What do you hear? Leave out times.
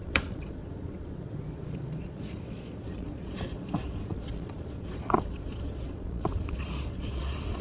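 Gloved hands handling the wiring and plastic fittings of a dishwasher's pressure sensor: scattered faint clicks, rubbing and rustling.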